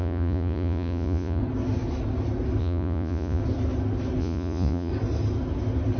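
A steady low hum, like a motor or fan running, unchanged throughout.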